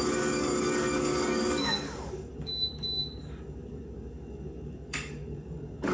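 AMZCHEF two-speed horizontal masticating slow juicer's motor running with a steady hum, then switched off, its whine falling in pitch as it winds down just under two seconds in. A single click about five seconds in, then the motor starts again abruptly about six seconds in and settles back to a steady hum.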